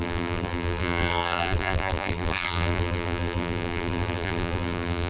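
Paper trimmer's blade cutting through a folded sheet of paper: a rasping scrape from about one to nearly three seconds in, with a few sharp clicks along the way.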